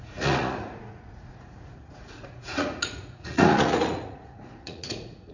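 Metal clunks from a lathe's handles and levers being worked by hand: a handful of separate knocks, each with a short ring, the loudest a little past halfway.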